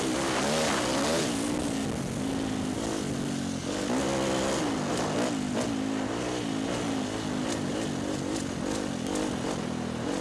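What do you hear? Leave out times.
Dirt bike engine heard up close from the onboard camera, revving up and down again and again as the rider works the throttle and shifts through the gears.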